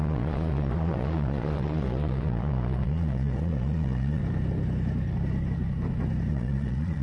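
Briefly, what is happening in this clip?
Motorcycle engine running steadily at cruising speed with wind and road noise rushing over the microphone.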